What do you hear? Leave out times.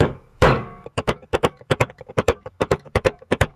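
Hammer striking a punch to drive the old mechanical seal out of a Honda dewatering pump's cast aluminium housing: a few light taps.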